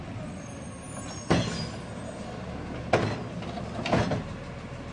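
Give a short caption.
Front-loading garbage truck with a carry-can cart arm collecting curbside bins: its diesel engine runs throughout while the arm grabs and tips the carts with a series of sharp clanks and knocks.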